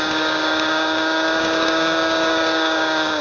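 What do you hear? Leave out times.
Motorbike riding along a road.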